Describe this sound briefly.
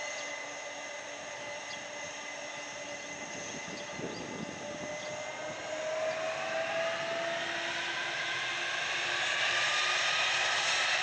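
Pratt & Whitney PW4000 engines of a Boeing 747-400 freighter spooling up for takeoff.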